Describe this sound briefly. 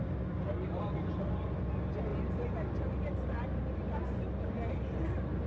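Car ferry's engine running with a steady low rumble, heard from the open deck.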